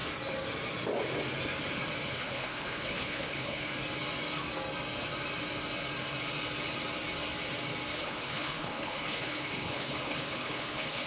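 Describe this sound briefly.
Band-saw log cutter of a small toilet paper making machine running steadily, its motor and band blade giving a constant mechanical hum with high steady tones.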